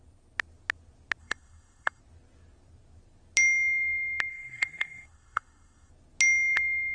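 Smartphone message sounds: a few quick keyboard-tap clicks, then a bright notification ding about three and a half seconds in that rings and fades over about a second and a half. More taps follow, and a second identical ding comes near the end.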